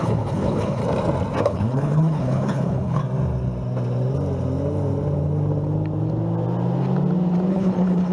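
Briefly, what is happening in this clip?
Engines of GAZ race trucks working hard under full throttle on a dirt climb.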